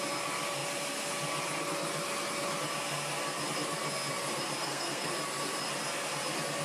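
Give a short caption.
Miele S7 upright vacuum cleaner running while being pushed over carpet.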